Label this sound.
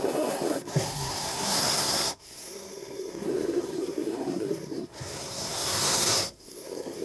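snake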